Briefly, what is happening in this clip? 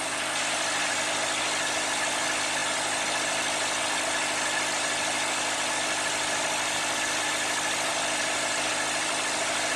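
Allis-Chalmers B tractor's four-cylinder gas engine running steadily at a fast idle.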